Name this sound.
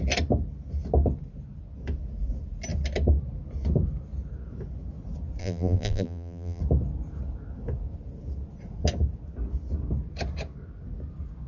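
piston rewind tool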